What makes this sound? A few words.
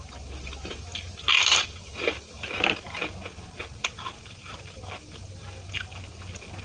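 papad crunching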